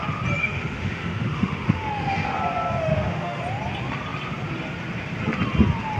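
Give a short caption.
An emergency vehicle siren wailing.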